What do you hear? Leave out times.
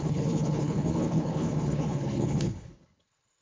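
Johnson 85 outboard, a V4 two-stroke, running steadily.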